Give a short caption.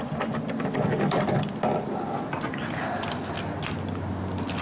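Plastic parts of a Transformers Bumblebee toy clicking and snapping as they are folded and pushed into place by hand.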